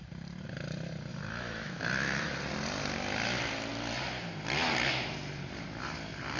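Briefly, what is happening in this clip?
Several motocross dirt bikes running laps, their engine notes rising and falling as the riders work the throttle.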